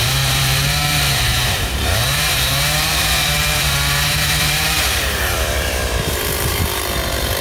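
Two-stroke chainsaw cutting into a standing tree trunk at high revs, dipping briefly about one and a half seconds in and revving up again, then slowing and winding down over the last three seconds.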